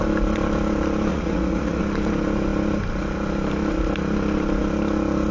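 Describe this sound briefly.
Honda 400EX ATV's single-cylinder four-stroke engine running under steady throttle, with tyres crunching over loose gravel.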